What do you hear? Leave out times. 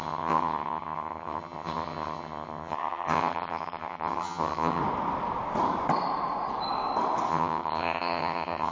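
Racquetball rally in an enclosed court: the hollow rubber ball smacks off racquets, walls and floor many times at an uneven pace, each hit echoing.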